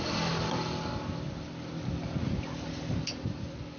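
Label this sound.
engine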